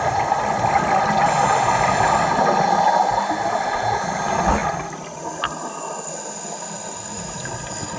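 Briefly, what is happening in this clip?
Scuba diver's regulator breathing underwater.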